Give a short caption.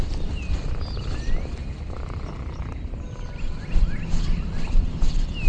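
Songbirds chirping and whistling in short calls over a loud, uneven low rumble close to the microphone.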